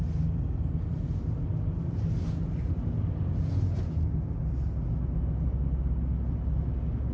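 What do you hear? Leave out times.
Car driving at a steady speed on smooth new asphalt, heard from inside the cabin: a steady low rumble of engine and tyre noise, with a few light clicks.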